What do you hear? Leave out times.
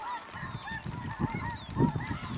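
Chorus of snow geese calling: many overlapping short, high honking calls.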